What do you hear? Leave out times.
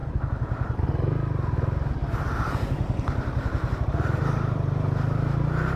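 A motor engine running steadily, with a dense low, fast-pulsing drone that does not let up.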